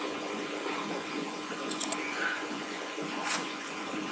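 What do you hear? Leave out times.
Steady background hiss with a low electrical hum from the recording microphone setup.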